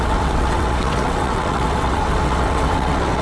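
Steady mains hum and cooling-fan whir from a Mohawk 10 HF linear amplifier powered through a variac with its output tubes disconnected. It runs evenly with no pops or arcing.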